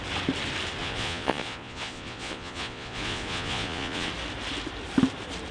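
Paint roller on an extension pole rolling wet white paint over rough concrete: a sticky crackling hiss that swells and fades with the strokes, with a couple of sharp knocks.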